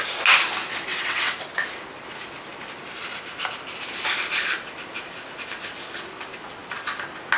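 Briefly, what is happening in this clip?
A sheet of paper being folded and creased by hand on a tabletop: rustling and sharp crackles as the fingers press and slide along the folds.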